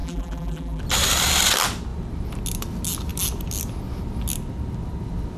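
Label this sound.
cordless drill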